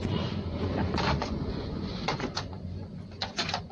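A handful of sharp clicks and taps from hands working at the back of a CRT television while an antenna lead is fitted, over a low steady hum.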